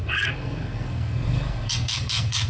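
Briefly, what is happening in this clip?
White-rumped shama (murai batu) giving its 'kretekan' call: several bursts of rapid, harsh clicking rattles, with short rising whistled notes between them, over a steady low hum. This is the shama's excited, aggressive rattle, used as a provocation call to rouse other shamas.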